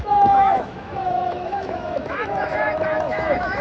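Several voices shouting and calling out across an outdoor football pitch, with long drawn-out calls overlapping one another.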